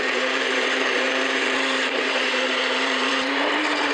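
Countertop blender running, its motor whirring steadily as it blends a pale green liquid, the pitch rising slightly near the end.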